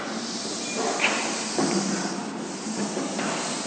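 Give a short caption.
Chalkboard duster rubbing across a green chalkboard in repeated back-and-forth strokes, wiping off chalk writing.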